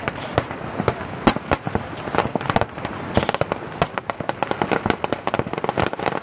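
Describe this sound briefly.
Aerial fireworks display: rapid, continuous bangs and crackling.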